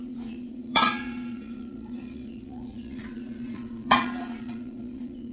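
Stainless steel exhaust mufflers clinking twice as they are handled, two sharp metallic knocks about three seconds apart, each ringing briefly. A steady low hum runs underneath.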